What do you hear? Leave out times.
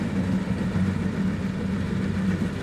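Kubota DC-70 Plus rice combine harvester's diesel engine running steadily as it cuts and threshes rice, a constant low drone.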